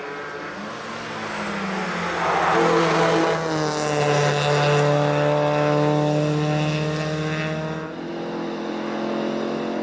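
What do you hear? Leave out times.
Alfa Romeo 145 hill-climb race car's four-cylinder engine at full throttle, revving up through the gears with a sudden drop in pitch at each shift.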